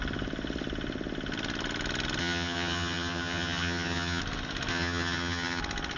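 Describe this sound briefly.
Single-cylinder diesel engine of a two-wheel walking tractor running under load as it hauls a laden trailer through mud. Its engine note rises and falls several times, and the sound shifts abruptly a few times.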